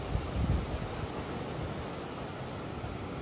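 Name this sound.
wind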